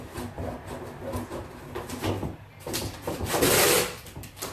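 Cardboard shipping box being opened by hand: small knocks and rustles of handling, with a louder, longer noisy stretch of under a second about three and a half seconds in.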